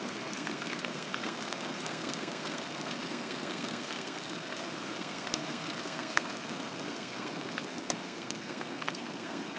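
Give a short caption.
Freezing rain falling: a steady hiss with a few scattered light ticks of ice striking.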